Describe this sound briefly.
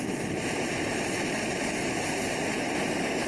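Multi-fuel backpacking stove burner running under pressure with a steady roar.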